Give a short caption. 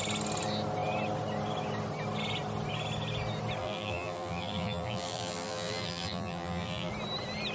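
Wild birds chirping and calling at a marshy pond edge, many short calls throughout.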